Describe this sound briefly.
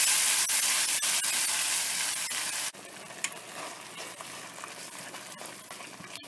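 Onion, garlic and ginger masala paste sizzling in a nonstick frying pan with a little water just added, while a wooden spatula stirs it with scattered light scrapes and clicks.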